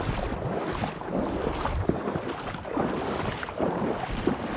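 Wind buffeting the microphone over shallow water sloshing and splashing, an irregular noisy rush with no steady tone.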